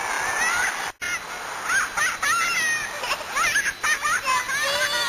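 Children shouting and squealing over a steady rush of running water, with a brief dropout in the sound a little under one and a half seconds in.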